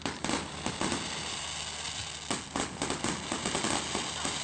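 Aerial fireworks bursting overhead: a rapid, dense run of sharp cracks and pops from shells and crackling stars, with a short falling whistle right at the start. The cracks thin out toward the end.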